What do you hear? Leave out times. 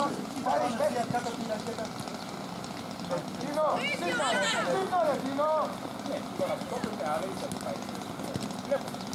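Outdoor voices and shouts of players and spectators at a youth football match.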